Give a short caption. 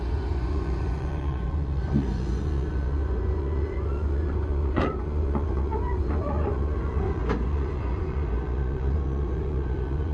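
Large excavator's diesel engine running steadily under work.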